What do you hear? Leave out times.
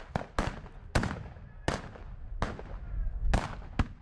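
A ragged volley of rifle shots, about ten sharp cracks at uneven intervals, each with a short echo: reenactors firing blanks from period long guns.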